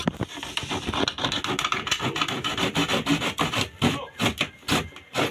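Hand saw cutting through wooden wall planks in quick back-and-forth strokes, with rasping and knocking as the blade works in the gap.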